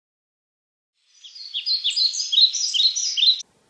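Birds chirping in quick, repeated downward-sweeping chirps, about three a second, starting a little over a second in and cutting off suddenly shortly before the end.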